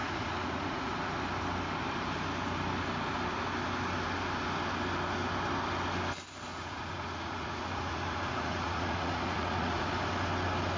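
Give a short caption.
Loram rail grinder train passing while grinding: a loud, steady harsh hiss of its grinding stones on the rail over the low hum of its diesel engines.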